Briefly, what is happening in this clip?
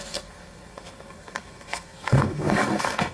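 Cardboard phone box and its plastic packaging being handled.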